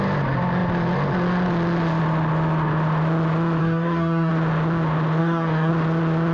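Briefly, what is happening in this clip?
Dirt-track race car engine at racing speed, heard loud from inside the cockpit.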